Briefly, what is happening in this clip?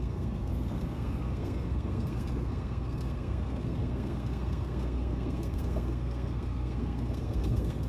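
Ford Cargo 712 diesel light truck on the move at steady highway speed: a continuous low engine drone with road noise, heard from the cab.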